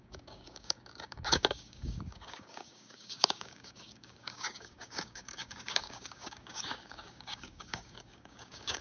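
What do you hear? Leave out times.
Small cardboard product box being handled and opened by hand.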